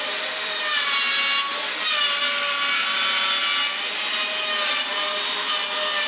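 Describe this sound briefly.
Metabo KFM 15-10 F electric edge-bevelling milling machine running under load, its cutter milling a chamfer along the edge of a steel beam.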